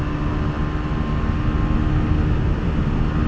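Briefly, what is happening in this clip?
Honda BeAT scooter's single-cylinder engine running at road speed, with wind rushing over the helmet-mounted microphone.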